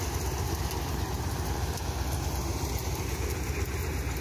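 Engine-driven mustard threshing machine running steadily while threshing mustard plants: a continuous low engine rumble with the whirr of the threshing drum, as straw is blown out one side and seed falls out below.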